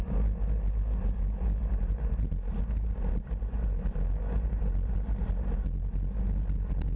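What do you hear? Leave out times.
Wind buffeting the microphone of a handlebar-mounted camera on a moving bike: a loud, steady low rumble with road and tyre noise mixed in.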